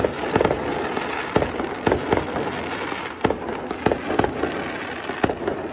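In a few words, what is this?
firecrackers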